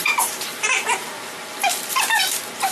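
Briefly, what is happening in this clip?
Repeated short, high whimpering calls from a small animal, each sliding up or down in pitch, mixed with the crackle and rustle of plastic ribbon being handled.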